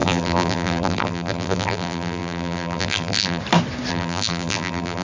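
Close-miked eating sounds: a short slurp as food is pulled off a skewer into the mouth, then scattered wet mouth clicks of chewing over a faint steady hum.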